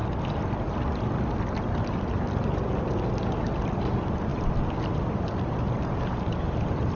Under Langevin Bridge, Calgary, AB, Canada - Bow River
The river was partially frozen so like the idiot i am, i sat on the rocks and placed the recorder on the ice. Weird night river. Also, I thought someone was behind me the entire time I was there, but there were only geese.
Zoom H4N Recorder